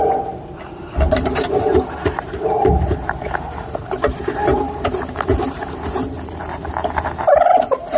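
Domestic chickens clucking in short, repeated calls, with a louder call shortly before the end.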